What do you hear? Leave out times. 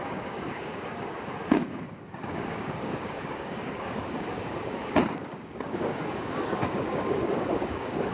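Aerial fireworks shells bursting.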